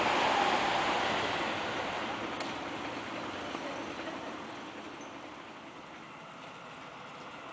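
A Seibu Shinjuku Line electric commuter train running across an elevated steel viaduct, its rumble fading steadily over several seconds as it moves away. Toward the end another train is faintly heard approaching, the sound growing a little louder.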